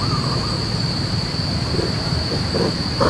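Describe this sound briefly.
Steady high-pitched drone of insects, constant throughout.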